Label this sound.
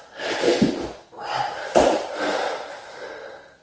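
breathing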